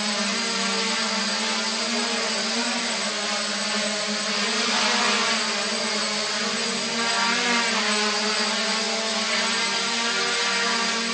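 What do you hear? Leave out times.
S500 quadcopter's four Multistar 2212 920kv brushless motors spinning 8x5 propellers with a steady whirring buzz as it spins up and hovers, its pitch wavering as the motor speeds change.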